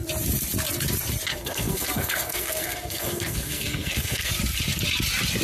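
Live prawns and small fish jumping and flicking in a pot of wet catch and water hyacinth, making irregular wet clicks, taps and patter, with the rustle of the net trap being shaken out over the pot. The tapping grows busier near the end.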